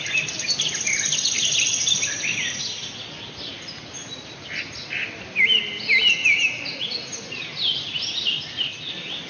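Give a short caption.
Birds chirping.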